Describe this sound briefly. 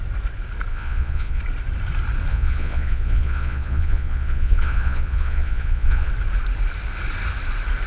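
Wind buffeting the microphone and water rushing and splashing along the hull of a surfski being paddled through choppy water, with an uneven, gusty rumble.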